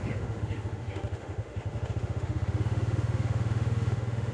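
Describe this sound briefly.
Motorcycle engine running while riding along a dirt road.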